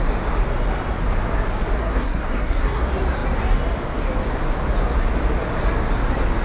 Wujiaochang, Yangpu District - The crowd
Sitting square edge, Traffic Sound, Binaural recording, Zoom H6+ Soundman OKM II